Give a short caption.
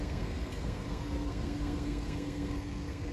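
Diesel locomotives passing close by.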